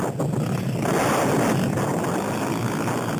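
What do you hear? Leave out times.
Dirt bike engine running hard under throttle as the bike pulls away.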